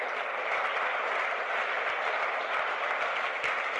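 Audience applauding after a lecture: steady, dense clapping from a large seated crowd in a hall.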